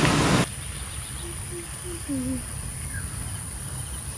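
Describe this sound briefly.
Outdoor morning ambience.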